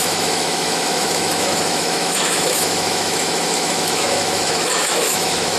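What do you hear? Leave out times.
Conveyor and automatic packing line for plastic tubes running.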